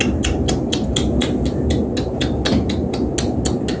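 A faint, even series of sharp clicks, about four or five a second, over a low rumble.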